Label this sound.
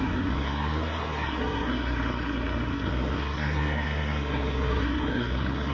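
motorcycle engine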